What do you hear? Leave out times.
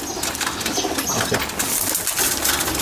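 Domestic high-flying pigeons cooing in a loft, a steady low cooing throughout.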